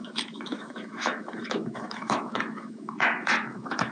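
Plastic 4K Blu-ray disc case being handled: a string of light clicks and taps, with sharper plastic clacks about two seconds in and again about three and a half seconds in.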